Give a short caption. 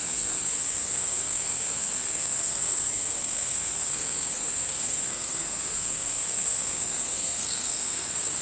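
A chorus of insects (crickets or cicadas) making a steady, unbroken high-pitched drone.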